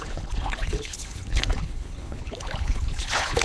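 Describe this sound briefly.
Oars splashing and dipping as an inflatable rowboat is rowed, over a steady low rumble, with a few louder swells of splashing.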